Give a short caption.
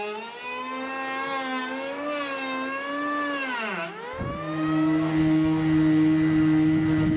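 An electric hand planer running over laminated plywood, its motor whine dipping and recovering in pitch several times as it cuts.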